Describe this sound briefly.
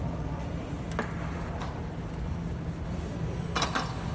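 Aerosol spray-paint can spraying in short hisses.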